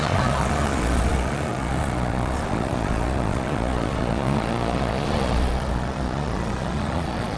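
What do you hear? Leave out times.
City street traffic: a steady wash of road noise from passing vehicles.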